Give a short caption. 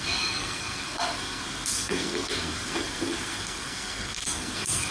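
Scattered clicks and knocks of hard plastic parts as an electric pressure washer is handled and assembled, tilted over and its hose fitted.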